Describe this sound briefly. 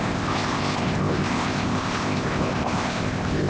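Small boat's motor running steadily under water rushing past the hull and wind on the microphone.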